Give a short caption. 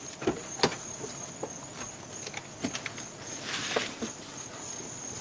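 Outdoor summer ambience with the car still off: a steady, thin, high-pitched insect drone, with a few scattered sharp clicks and taps.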